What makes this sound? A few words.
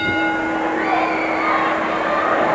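ring bell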